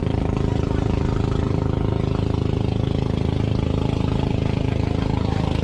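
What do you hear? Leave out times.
Boat engine running steadily, a loud constant drone, as a motorized outrigger boat tows a floating cottage over open water. Indistinct voices of people aboard can be heard under it.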